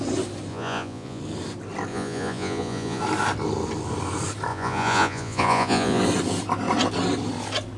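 Several raccoons growling at one another as they feed and jostle over food, with irregular scuffling.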